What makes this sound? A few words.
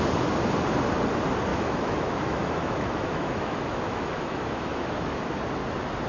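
ocean waves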